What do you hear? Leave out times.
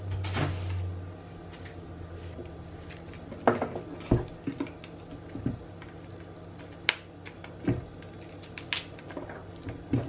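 A head of cauliflower being broken apart by hand and cut with a knife on a bamboo cutting board: irregular sharp snaps of stalks and leaves and knife taps on the board. A faint steady low hum runs underneath.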